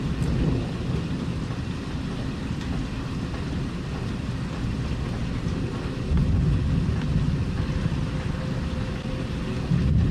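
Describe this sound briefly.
Rolling thunder rumbling low over steady rain.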